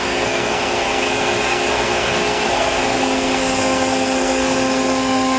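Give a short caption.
CNC router spindle with a 1/4-inch single-flute end mill cutting 1/8-inch aluminum sheet: a steady spindle whine over a continuous cutting hiss.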